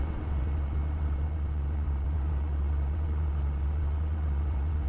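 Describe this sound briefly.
Fokker 100's rear-mounted Rolls-Royce Tay turbofan engines running at low taxi power, heard from inside the cabin beside the engine: a steady low rumble with a thin, steady high whine over it.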